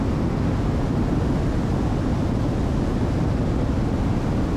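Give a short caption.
Steady drone of a Diamond DA62's twin turbo-diesel engines and airflow, heard inside the cabin in cruise flight.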